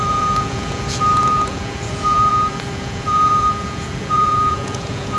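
Motion warning beeper on a Mototok Spacer electric towbarless aircraft tug, giving single high beeps about once a second. A steady hum runs underneath.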